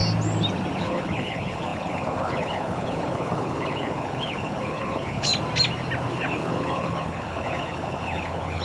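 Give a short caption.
Birds calling at dusk: many short, high chirps and whistles scattered throughout, with faint honking calls repeating in the background and a faint low drone underneath.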